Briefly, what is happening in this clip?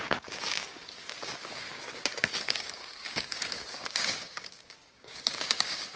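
Footsteps crunching through dry leaves, twigs and fallen branches on a forest floor, with irregular sharp crackles of sticks snapping and litter rustling underfoot.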